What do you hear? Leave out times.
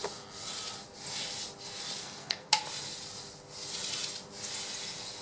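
A small painter's roller rolled back and forth over soft wax on a heated painting plate.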